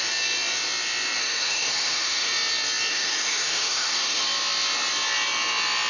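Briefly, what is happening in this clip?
Table saw ripping a long board lengthwise, a loud steady cutting noise.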